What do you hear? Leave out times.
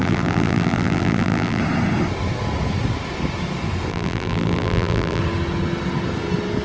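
Kubota M6040SU tractor's diesel engine running steadily under load as it pulls a rotary tiller through paddy mud.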